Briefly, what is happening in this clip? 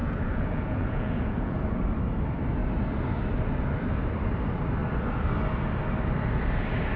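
A large vehicle's running engine or motor: a steady rumble and hiss with a steady hum. A whine swells and fades.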